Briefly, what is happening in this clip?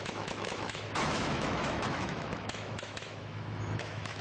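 Armoured vehicle engine running with a steady low hum, under many sharp cracks and knocks of gunfire and clanking metal.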